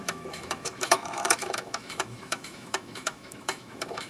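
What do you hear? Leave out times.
Ticking of a c1915 New Haven Tambour No. 7 mantel clock movement as its pendulum swings.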